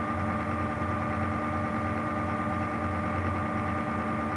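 Steady background hum with several held tones over a light hiss, unchanging throughout.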